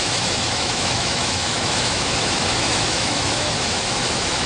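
Steady noise of very heavy rain on a moving Toyota Innova and its tyres on the wet road, heard from inside the cabin.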